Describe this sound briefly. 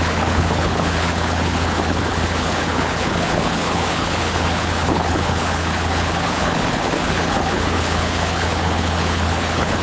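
A tour boat's engine running steadily with a low hum, under wind buffeting the microphone and water rushing along the hull.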